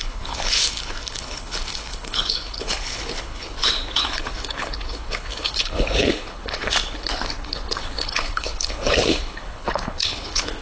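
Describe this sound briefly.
Mukbang eating sounds.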